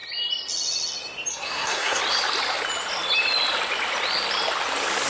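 Small birds singing with short whistled notes. About one and a half seconds in, a shallow stream starts running over stones, with a few bird calls still over it.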